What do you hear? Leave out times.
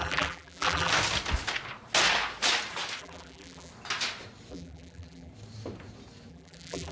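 A long stretch of crashes, thuds and breaking, like things being smashed in a small room.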